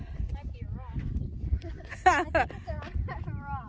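Raised, high-pitched voices calling out in short bursts, loudest about two seconds in, over a constant low rumble of wind on the microphone.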